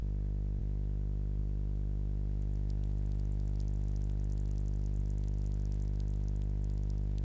Soundscapes > Indoors
016 Christmas glow ball 5
buzz, electric, electricity, hum, magnetic, piezo